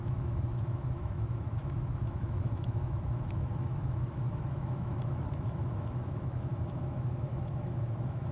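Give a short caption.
A steady low rumble, unbroken and even in level, with a few faint ticks scattered through it.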